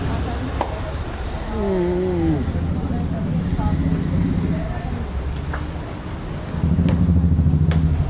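Street traffic: a steady low engine rumble from road vehicles, growing louder near the end as a vehicle comes close. About one and a half seconds in there is a short falling voice sound.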